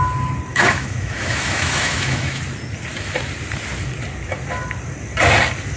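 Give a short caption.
Long-handled hoe and shovel scraping and dragging cut weeds over bare soil.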